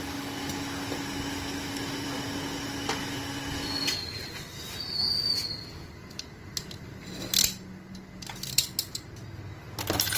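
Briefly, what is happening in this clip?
Metal clutch plates from an automatic transmission's clutch pack clinking and clattering as they are handled, a string of separate sharp clinks.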